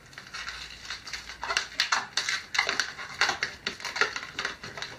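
Latex modelling balloon squeaking and rubbing under the fingers as a bubble is stretched and twisted on its axis to form a dog's ear, in short irregular bursts.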